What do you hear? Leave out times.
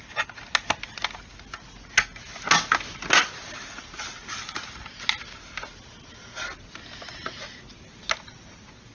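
Handling noise from an EST Genesis speaker strobe's plastic housing and its wires being moved about by hand.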